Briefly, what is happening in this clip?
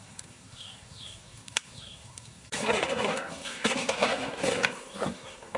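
Knocking and clattering of firewood fed into a wood-fired stove and of an aluminium basin, used as a lid on a large wok, being lifted off with metal tongs.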